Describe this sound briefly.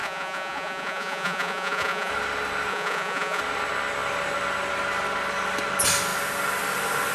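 Automatic tray sealer running: a steady machine hum broken by several short hisses of air released as the sealing station cycles.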